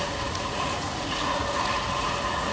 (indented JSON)
{
  "title": "Belfast, Reino Unido - Rain at Kelly's Cellars",
  "date": "2013-11-28 21:44:00",
  "description": "ANother rainy night outside Kelly's cellars on Belfast city centre.",
  "latitude": "54.60",
  "longitude": "-5.93",
  "altitude": "10",
  "timezone": "Europe/London"
}